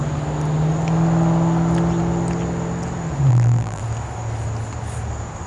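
A man's long closed-mouth hum, a thinking 'mmm' held for about three and a half seconds, then dropping to a lower, short 'hm' and fading out, mid-way through weighing his verdict. A steady high-pitched insect drone runs behind it.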